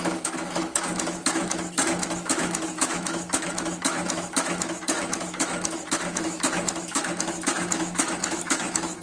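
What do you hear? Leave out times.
Automatic packing-clip-making machine running steadily, a fast, even clatter of clicks over a steady motor hum.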